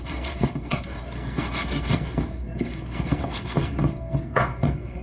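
Wooden spoon stirring a thick meat dressing mix in a stainless steel pot: a run of soft scrapes and clacks against the pot, with a few sharper knocks about half a second in and near the end.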